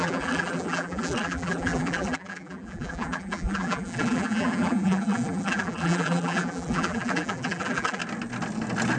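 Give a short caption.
5-inch gauge Whitcomb miniature locomotive running along the garden-railway track, its drive and gears whirring with a rattle of wheels on rail.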